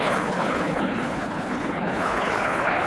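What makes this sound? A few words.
jet aircraft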